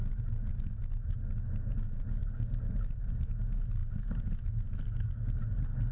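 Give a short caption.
Steady low rumble of a dog-pulled rig's wheels rolling over a dirt trail, picked up through a handlebar-mounted camera, with wind on the microphone.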